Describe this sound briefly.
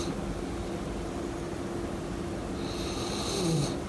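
Giant Schnauzer snoring in its sleep.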